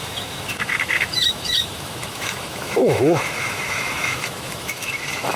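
Birds chirping over a steady faint high insect hum, with a pair of sharp chirps about one and a half seconds in.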